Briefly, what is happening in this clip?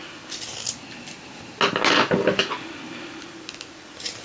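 Derwent Inktense pencil being sharpened in a hand-held sharpener: a few short scraping bursts.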